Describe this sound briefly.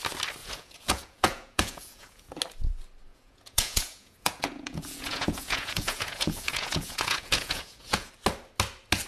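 Desk stapler worked again and again, sharp clacks and crunches of staples driven through paper, with a dull thump now and then.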